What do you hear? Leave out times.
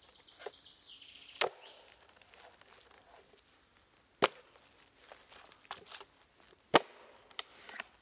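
An axe strikes again and again into a log being split lengthwise.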